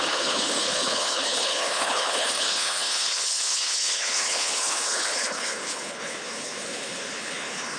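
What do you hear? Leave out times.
Kingtech model jet turbine of an RC jet running loud.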